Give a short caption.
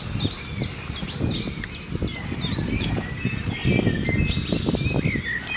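Many small birds chirping and calling in quick, short gliding notes. Under them is low, irregular sloshing of water as people wade through a shallow weedy pond.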